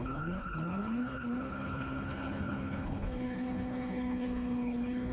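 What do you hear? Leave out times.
Tuned Peugeot 406 engine heard from inside the cabin during a drag run.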